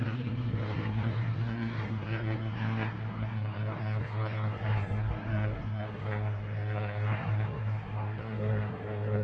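Piston-engined warbird fighters, Supermarine Spitfires chasing a Focke-Wulf 190, droning overhead with a steady low engine note that throbs a few times a second.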